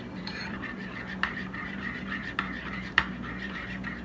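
A spoon stirring mint yogurt sauce in a ceramic bowl, scraping and clicking against the bowl's sides a few times, over a steady low hum.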